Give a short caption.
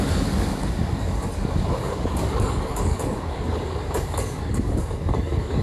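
A train hauled by twin ALCO diesel locomotives passing close by.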